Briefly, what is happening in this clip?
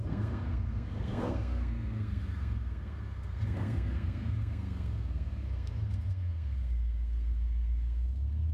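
2020 Audi S8's twin-turbo V8 running through a full titanium aftermarket exhaust under acceleration, a deep steady rumble whose pitch climbs and drops several times as the car pulls and shifts. The exhaust note stays fairly subdued.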